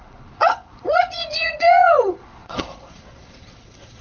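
A baby's high-pitched squeals: a short yelp, then a longer held squeal that falls away at the end. A brief knock follows.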